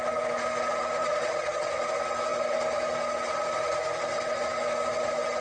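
Small metal lathe running steadily with a constant whine as a cutting tool turns a spinning metal workpiece, throwing off stringy chips.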